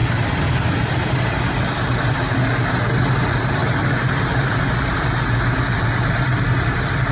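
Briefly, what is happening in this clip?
Homemade magnet-engine machine running steadily, its flywheel and crankshaft spun by a 12 V DC electric motor.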